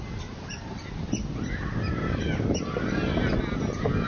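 Birds calling again and again over a steady low rumble, with a run of sharp ticks about three times a second.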